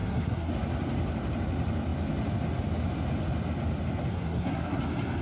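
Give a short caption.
Standard TSC-513 combine harvester running steadily while harvesting paddy: a heavy diesel engine drone mixed with the clatter of its cutting and threshing machinery, with no pauses.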